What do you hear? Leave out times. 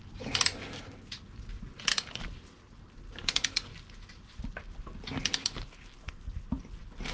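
Scattered clicks and light metallic knocks from hand-fitting and wrench-tightening the drain plug of a Nissan Pathfinder R51's front differential.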